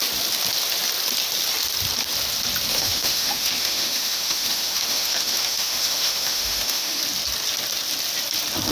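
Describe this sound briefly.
Steady rain falling on the ground and puddles.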